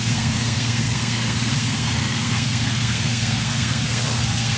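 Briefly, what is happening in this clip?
Steady water bubbling and trickling in a fish tank holding koi fry, over a constant low hum.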